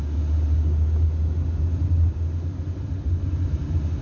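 Inside a car driving on a highway: a steady low rumble of engine and road noise in the cabin.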